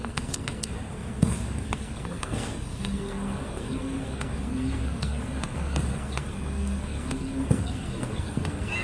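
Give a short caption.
Futsal game sound: occasional sharp thuds of the ball being kicked, faint shouts of players, and a low rumble throughout.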